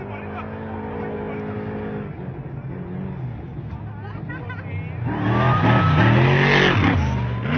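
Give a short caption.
Off-road race vehicle's engine at high revs, growing louder as it approaches.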